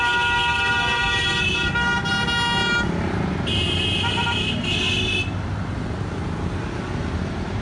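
Vehicle horns honking in busy road traffic. One long horn blast lasts about three seconds, then a shorter, higher-pitched blast follows about a second later. A steady rumble of engines and road noise runs underneath.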